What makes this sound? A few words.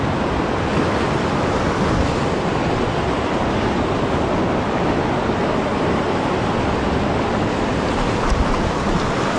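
river rapids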